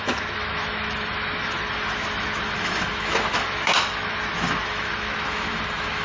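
A few sharp metallic clicks and clinks from a motorcycle's roller drive chain being handled and fed onto the rear sprocket, the loudest about three and a half seconds in, over a steady low hum.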